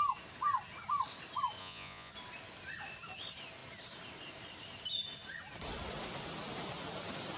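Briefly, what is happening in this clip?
African barred owlet calling.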